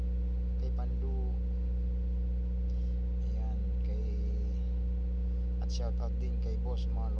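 A steady low mechanical hum under intermittent talking, with a few sharp clicks near the end.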